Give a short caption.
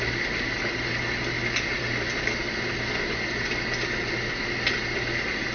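Homedics SoundSpa clock radio playing its built-in campfire nature sound through its small speaker: a soft hiss with scattered crackling pops over a steady low hum. A louder steady rush.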